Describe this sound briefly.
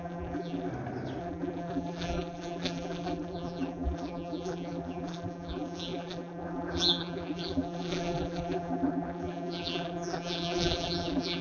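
Small songbirds at a seed-covered wooden ledge.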